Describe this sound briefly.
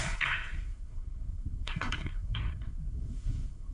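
A low steady throbbing drone.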